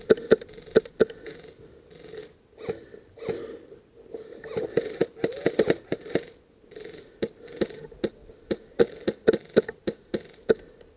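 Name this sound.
airsoft BB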